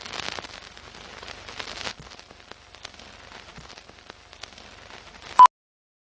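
Film countdown leader sound: faint crackle with scattered clicks, like old film running, then a single short, loud beep about five and a half seconds in, the countdown's sync beep.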